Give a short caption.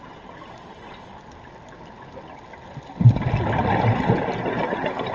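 Scuba diver breathing through a regulator underwater, in a slow cycle: a short hissing inhale.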